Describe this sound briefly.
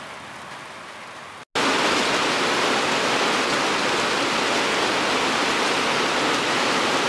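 Steady rain.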